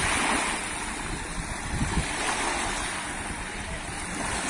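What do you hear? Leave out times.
Small waves lapping on a sandy reservoir shore.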